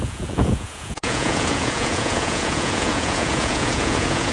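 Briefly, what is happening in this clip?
Thunderstorm of heavy rain and strong wind.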